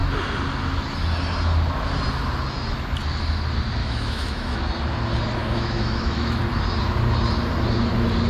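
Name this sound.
engine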